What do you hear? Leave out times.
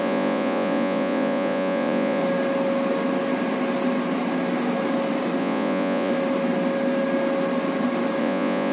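Jack-up barge machinery running during jack-down: a steady loud hum with a constant whine over it, unchanging throughout.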